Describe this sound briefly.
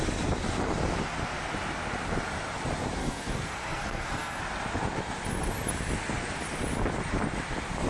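City road traffic: cars, buses and trucks passing in a continuous rumble that swells and ebbs.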